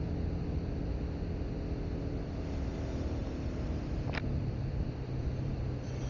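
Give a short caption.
Motorcycle engine running at road speed under a heavy rush of wind on the microphone.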